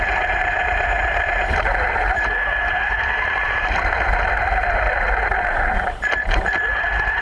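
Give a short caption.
RC car's motor and drivetrain whining as it drives over concrete, the pitch rising and falling with its speed, over a heavy rumble from the wheels, heard from a camera riding on the car.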